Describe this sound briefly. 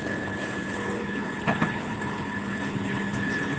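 Tap water running into a steel bowl of eggs over a steady machine hum, with a few light knocks as the eggs and steel are handled.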